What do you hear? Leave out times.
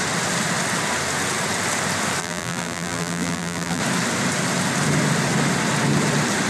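Steady rain from a thunderstorm falling on wet pavement, an even hiss that does not let up.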